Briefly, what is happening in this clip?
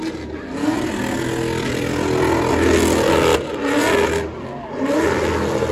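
Car engine revving hard again and again, its pitch rising and falling, as the car spins donuts with its rear tyres spinning on the asphalt.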